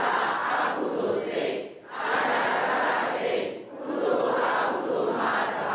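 Many voices reciting together in unison, in phrases about two seconds long with short breaths between them.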